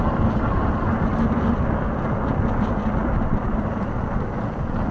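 Steady low rumble of a fat-tyre electric bike being ridden uphill: tyres rolling and air moving over the bike. A faint steady hum under it fades out about four seconds in.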